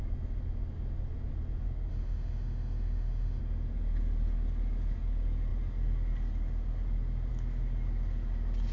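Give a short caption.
Audi Q7 parking-sensor warning beeping in short runs of evenly spaced beeps, the last run faster. Underneath is the steady low rumble of the running car heard inside the cabin, with a few scattered clicks.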